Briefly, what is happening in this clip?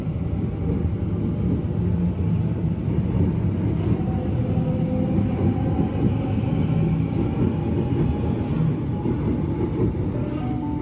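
Electric suburban passenger train at the station platform.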